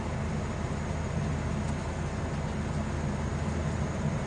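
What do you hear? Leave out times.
Scania N230UD bus's five-cylinder diesel engine running steadily, heard from inside the passenger saloon with road noise.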